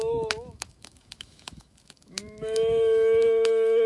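Long, steady horn blasts at one held pitch. The first ends with a quick upward bend just under a second in. After a short pause with faint clicks, another blast swells in about two and a half seconds in and holds steady.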